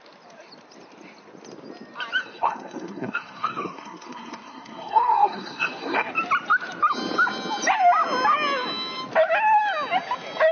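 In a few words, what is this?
dog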